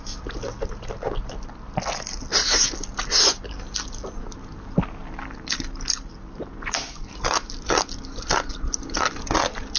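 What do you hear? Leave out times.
Close-miked eating: repeated bites into food and chewing, heard as many short sharp clicks.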